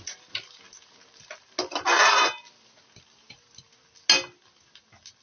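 A metal spatula scraping once against a stainless steel wok of cooked fried noodles about two seconds in, then a single sharp metallic clank a couple of seconds later, with faint scattered ticks in between.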